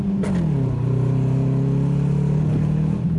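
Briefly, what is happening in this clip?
Mazda 3's four-cylinder engine with a loud aftermarket 'fart can' exhaust, heard from inside the cabin being driven through the gears.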